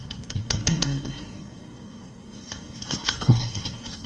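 Small irregular clicks and taps from hands handling raw fish in a bowl, in two clusters with a quiet stretch between.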